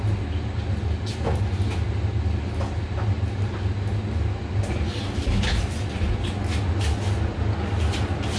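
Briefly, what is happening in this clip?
Gas hob burner running steadily under a saucepan of water, a low even rumble with scattered light ticks.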